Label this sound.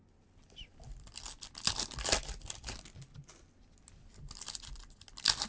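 pack wrapper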